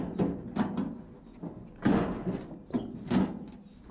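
Irregular clunks and rattles of a pipe wrench and the sheet-aluminum evaporator housing as the wrench is worked against a copper pipe fitting, the loudest knock about two seconds in.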